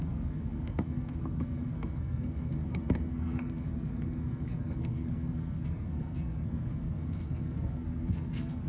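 A steady low machine hum, with scattered light clicks and taps from a screwdriver working a wire terminal on a bus bar stud.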